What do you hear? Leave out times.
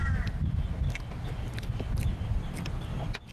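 Eating and handling sounds from a braised pork leg being picked up.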